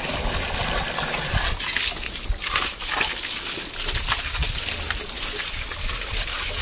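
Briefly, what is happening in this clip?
Whey pouring from a hose into a pig trough: a steady trickling, splashing flow.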